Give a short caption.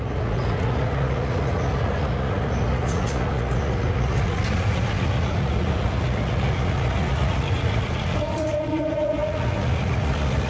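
A train running on the rails.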